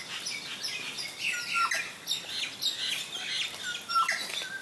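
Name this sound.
bird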